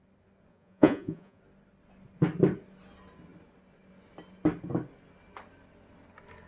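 Enamel teapots and their lids being set down on a perforated metal tray, clinking and knocking. There is a sharp knock about a second in, two pairs of clinks near three and five seconds, and lighter ticks near the end.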